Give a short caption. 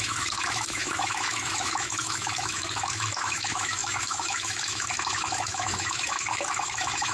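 Water pouring from a pipe into a small fish pond: a steady stream splashing onto the water surface, with small splashes and drips.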